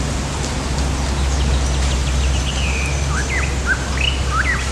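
Outdoor ambience with birds chirping: a steady low rumble underneath, and a quick run of short rising and falling chirps in the second half.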